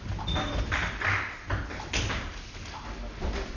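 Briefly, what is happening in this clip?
Table tennis ball clicking off bats and table in irregular strokes.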